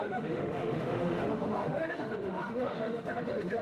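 Loud chatter of many voices talking over one another in a tightly packed crowd, with no single voice standing out.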